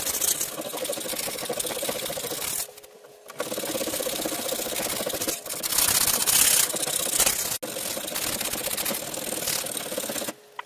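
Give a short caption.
Hand file scraping along the nicked steel edge of a rusty Collins double bit axe head clamped in a vise, taking the nicks out of the edge by hand. The filing runs steadily.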